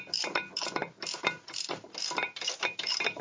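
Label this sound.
ratchet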